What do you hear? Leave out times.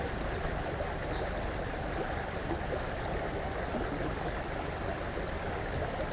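Creek water flowing steadily, a continuous rush with faint small splashes.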